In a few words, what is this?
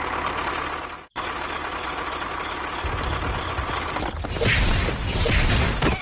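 tractor engine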